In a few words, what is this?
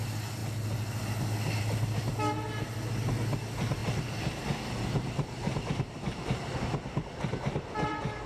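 train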